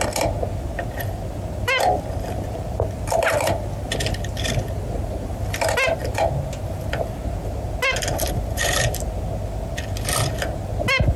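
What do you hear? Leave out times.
Zebra finches calling.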